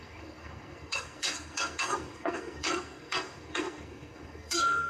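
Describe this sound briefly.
Steel spatula scraping and tapping against a steel kadai while vegetables are stirred in it. A scrape comes first.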